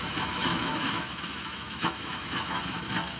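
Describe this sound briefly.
Forestry mulching head on a New Holland skid steer, running under the machine's diesel engine and grinding invasive olive brush into chips, with sharp cracks of wood snapping now and then.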